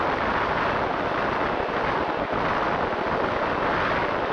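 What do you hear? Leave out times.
Electric motor and propeller of an AR900 RC flying wing running at half throttle, picked up by the onboard camera as a loud, steady rush of wind noise with a faint constant motor tone running through it.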